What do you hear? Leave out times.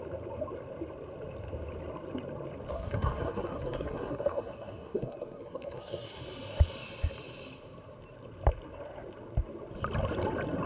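Scuba diver breathing through a regulator underwater, heard through a camera housing.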